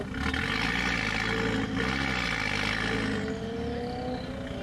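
Audi TT-RS's 2.5-litre turbocharged five-cylinder, breathing through a Milltek non-resonated cat-back exhaust, revved hard while stationary. The revs are held high twice, with a short dip near the two-second mark, then drop back toward idle.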